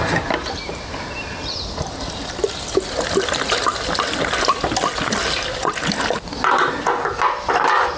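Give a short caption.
Gasoline poured from a plastic jerry can through a funnel into a motorcycle fuel tank, a trickling pour.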